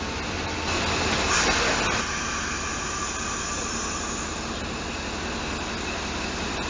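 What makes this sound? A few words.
locomotive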